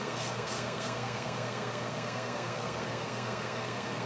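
Fine-mist pump spray bottle of face mist spritzed four times in quick succession, about three short hisses a second, stopping about a second in. A steady low hum carries on underneath.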